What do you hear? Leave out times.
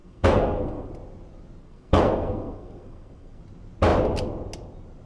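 Gunshots from 9 mm pistols on an indoor range.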